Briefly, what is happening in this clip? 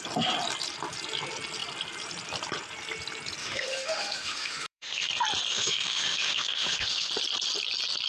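Whole chicken frying in hot oil in a karahi, a steady sizzle full of small crackles and pops.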